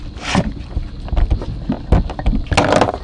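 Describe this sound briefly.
Screwdriver and metal tools working on an anchor windlass's electric motor and gearbox housing: a long run of sharp clicks and knocks with some scraping as the gearbox is pried off the motor, where it is stuck on with old sealant.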